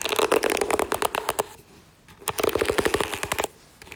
Sound effects > Objects / House appliances
ķemme / haircomb
closeup, item